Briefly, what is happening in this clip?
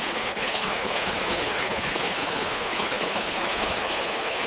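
Water pouring down a small sloping concrete weir and rushing along a channel: a steady, even rush of falling water.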